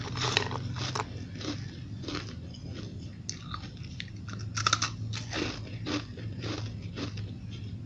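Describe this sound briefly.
Chunks of frosty, snowball-like ice bitten and chewed close to the mic, giving irregular clusters of crisp crackling crunches.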